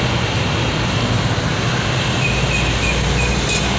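Steady outdoor background noise with no speech, holding a low rumble that grows louder a little past halfway and drops away shortly before the end.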